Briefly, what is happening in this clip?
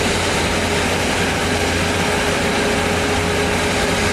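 A car driving at a steady speed through a road tunnel: an even rumble of engine and tyre noise with a steady low hum and a faint constant tone throughout.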